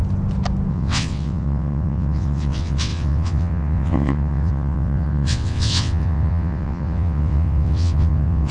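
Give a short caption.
Kittens scrabbling and pouncing after a feather wand toy on concrete, rope and netting: scattered light scrapes, taps and rustles.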